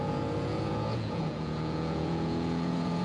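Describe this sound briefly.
All-aluminum 427 ZL-1 V8 running, heard from inside the car's cabin.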